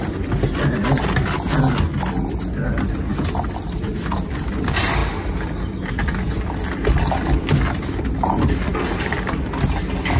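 Border Collie puppies playing: paws scrabbling and shuffling on a sheet, with irregular taps and rustles and a few louder knocks.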